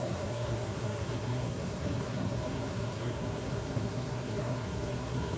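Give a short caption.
Industrial web-converting machine running at speed, rolls of paper or film feeding through its rollers, with its trim-extraction blower: a steady mechanical hum with faint whining tones.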